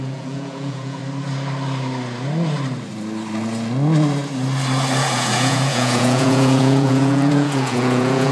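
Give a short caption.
Nissan 240SX S13's KA24DE four-cylinder engine held at high revs through a drift.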